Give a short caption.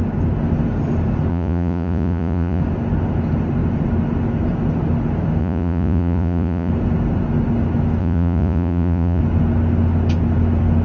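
Airliner cabin noise in cruise: a steady low drone of engine and airflow, heard inside the passenger cabin.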